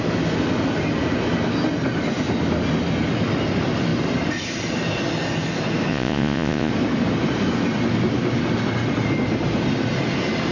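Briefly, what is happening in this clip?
Double-stack container freight train passing close by, its wheels running loudly and steadily on the rails.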